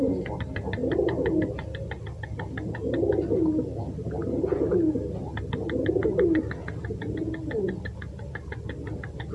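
Domestic pigeon cooing over and over, low gliding coos coming about once a second.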